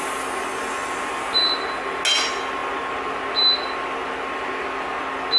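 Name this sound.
induction hob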